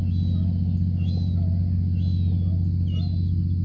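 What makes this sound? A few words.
gull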